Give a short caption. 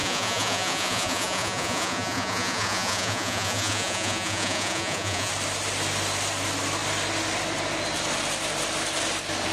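Diesel engine of an Aimix AS-1.8 self-loading concrete mixer running steadily at an even pitch.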